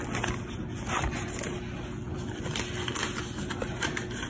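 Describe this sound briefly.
Soft rustling and light clicks of a trading card being handled in a clear plastic sleeve and paper, with a few sharper ticks scattered through.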